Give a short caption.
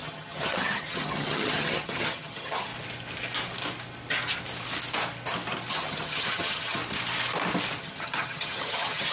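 Thin plastic packaging crinkling and crackling as it is pulled off a printer, in irregular bursts with a few sharper clicks.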